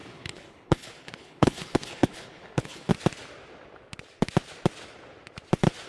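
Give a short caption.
Fireworks display.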